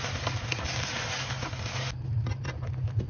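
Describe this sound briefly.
Beef and napa cabbage sizzling in a hot pan as they are stir-fried with a spatula.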